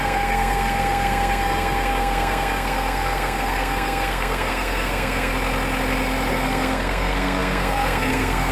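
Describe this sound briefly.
Kubota loader tractor's diesel engine running steadily at idle.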